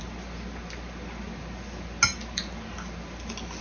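Metal fork clinking against a plate while eating: one sharp ringing clink a little past two seconds in and a few lighter taps, over a steady low hum.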